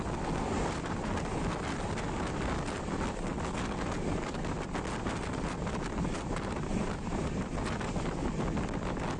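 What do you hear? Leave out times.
Wind rushing over the microphone at the open window of a moving train, with the train's running noise underneath; a steady, loud buffeting rush.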